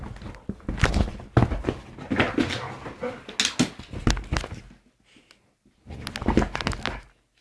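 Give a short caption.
Two dogs, a Vizsla and a Lurcher, play-fighting on a sofa.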